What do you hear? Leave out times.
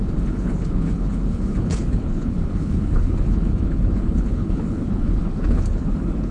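Pickup truck's engine and road noise heard inside the cab while driving: a steady low rumble, with a few faint ticks.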